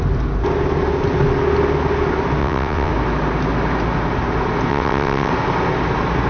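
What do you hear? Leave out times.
Steady engine and tyre rumble of a car driving, heard from inside the cabin.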